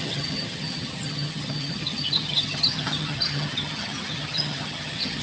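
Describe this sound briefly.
Birds chirping in garden trees.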